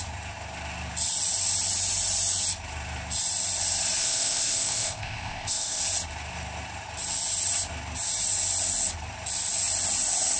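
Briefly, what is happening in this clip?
Electric disc sander running steadily.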